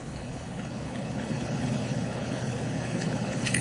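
Steady low outdoor rumble, like distant traffic, with no tune or voice in it, slowly growing louder; a couple of faint clicks near the end.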